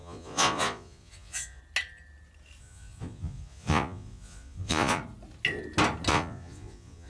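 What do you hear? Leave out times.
Irregular metallic clicks and knocks as an air-cooled Citroën 2CV cylinder head and its valves are handled and set down on a workbench.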